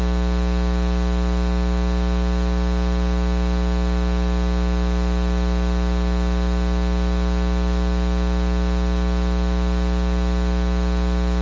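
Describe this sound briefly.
Steady electrical mains hum with a buzzy stack of overtones, unchanging in pitch and level.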